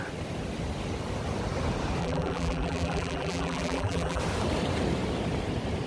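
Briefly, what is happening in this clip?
Sea surf breaking and washing over a rocky, pebbly shore, with wind buffeting the microphone.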